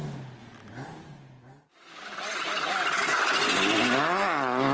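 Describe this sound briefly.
Rally cars passing the spectator one after another, a Peugeot 208 R2 and a Renault Clio S1600 among them. Each engine is revved high, its pitch rising and falling with gear changes and lifting off for corners. There are four separate passes.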